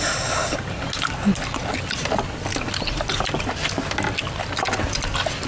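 Eating at close range: chewing and mouth noises with light clicks of chopsticks against porcelain plates and bowls, as many short irregular ticks, and a brief hiss shortly after the start.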